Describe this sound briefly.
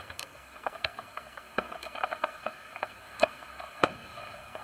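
Fireworks display.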